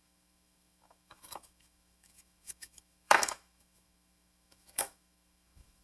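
Small pottery hand tools knocking and clattering on a wooden worktable as one is picked out. There are a few light clicks, then a sharp clack a little under three and a half seconds in and another about a second and a half later.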